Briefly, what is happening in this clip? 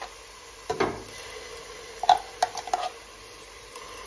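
A metal spoon scraping and knocking against a stainless-steel mixer-grinder jar as thick ground spice paste is scooped out and dropped into a pot of onions frying in oil. There are irregular clinks and scrapes.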